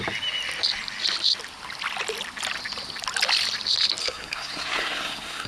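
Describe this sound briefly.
Kayak paddling: double-bladed paddle strokes splashing into the river and water dripping off the blades in an uneven rhythm, with a few sharp clicks.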